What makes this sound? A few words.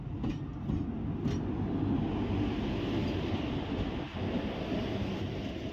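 train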